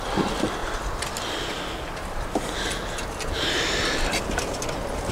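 A small garden fence being set up by hand: a few faint taps and rustles, about half a second in and again about two and a half seconds in, over a quiet outdoor background.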